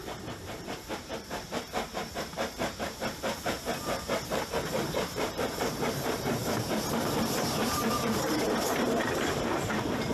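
Narrow-gauge saddle-tank steam locomotive working a train of wagons past at close range: a fast, even run of exhaust chuffs from the chimney, with steam hissing, getting louder as it draws level in the last few seconds.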